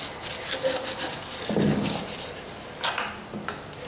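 Stiff brush scrubbing the metal needle-bar mechanism of an antique sewing machine head during cleaning, a quick run of short scratchy strokes. Just before one and a half seconds in comes a dull knock, followed by a few light clicks.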